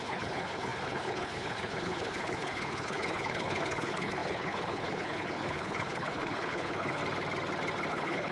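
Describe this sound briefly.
Engine running steadily at a constant speed, with a fast, even pulse, like a tractor engine idling.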